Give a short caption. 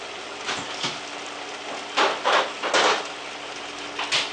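Kitchen stovetop sounds.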